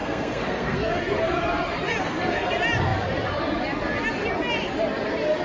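Crowd chatter: a steady babble of many voices talking over one another at once.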